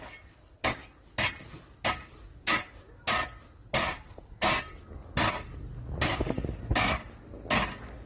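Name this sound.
knocking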